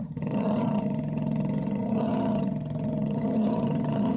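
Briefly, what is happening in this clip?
Small single-cylinder commuter motorcycle engine pulling a loaded trailer, running steadily under load.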